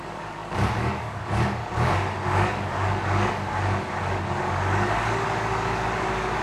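Ford F1000 diesel engine revved: a few quick throttle blips, then held at raised revs for a couple of seconds before easing back near the end.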